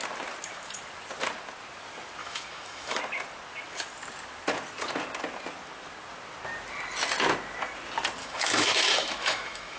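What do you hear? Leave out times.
Scattered clicks and clunks of metal joints on a tilting side-wheel trike kit as the scooter is rocked by hand.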